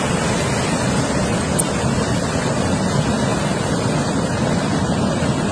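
Continuous rushing noise of a large landslide, rock and debris falling down a mountainside, with a heavy low rumble. It cuts off suddenly near the end.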